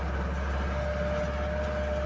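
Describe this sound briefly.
Engine and tyre noise heard inside the cab of a truck driving on a dirt road.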